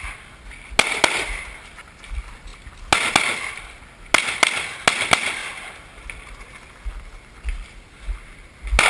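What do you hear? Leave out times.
Semi-automatic pistol gunshots fired in quick pairs, about fifteen shots in all.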